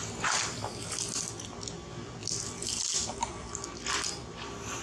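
A macaque biting and chewing at a plastic-wrapped snack: short, irregular crackling crunches of the wrapper and food, the loudest about three seconds in.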